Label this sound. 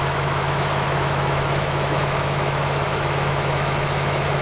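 tractor engine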